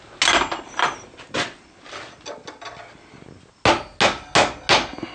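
Hammer blows on a hot cut chisel driven into the fold of red-hot sheet steel held in a vise, starting to pry the fold open. Three strikes, a pause of about two seconds, then five quicker blows, about three a second.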